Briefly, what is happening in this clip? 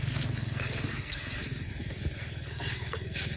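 A small engine running steadily, a low, evenly pulsing hum, with a few faint clicks over it.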